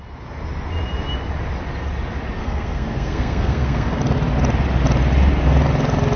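A Royal Enfield motorcycle's single-cylinder engine running as the bike approaches, growing gradually louder over several seconds and then holding steady.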